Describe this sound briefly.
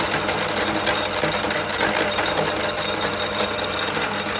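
Hand-cranked aluminium meat grinder crushing small hard cookies into crumbs.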